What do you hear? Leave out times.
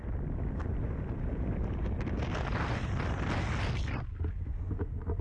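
Wind buffeting an action camera's microphone in paraglider flight: a loud, steady rumble.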